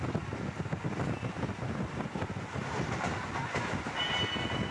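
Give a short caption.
Suburban electric multiple-unit train running at speed, heard from inside the coach: a steady rumble and clatter of wheels on the rails.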